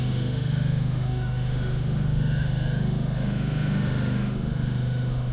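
An engine idling steadily, a low even hum that holds the same pitch throughout and cuts off just after the end.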